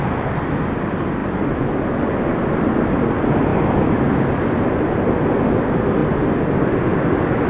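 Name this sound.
wind and airplane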